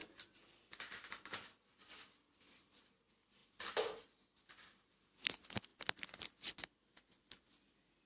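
A broom scraping and a plastic dustpan clicking and knocking on a tiled floor, in scattered short bursts, with a quick run of sharp clicks near the end.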